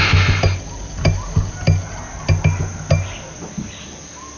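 Crickets trilling steadily and faintly, with a short rustle at the start and then about six sharp clicks and light knocks over the next two seconds.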